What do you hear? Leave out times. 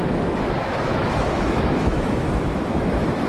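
Whitewater rapids rushing around a kayak.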